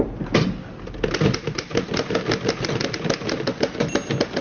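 Two manual office typewriters being typed on at once: a couple of separate keystrokes, then from about a second in a fast, uneven clatter of key strikes.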